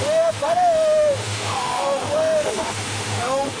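Excited human voices calling out in long rising-and-falling exclamations without words, with a laugh near the end. Underneath runs a steady low boat-engine hum and rushing water along the moving hull.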